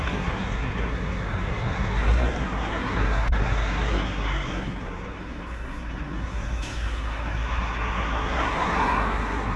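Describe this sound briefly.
Continuous rumble of a vehicle travelling over a rough, potholed gravel road, with heavy low wind buffeting on the microphone.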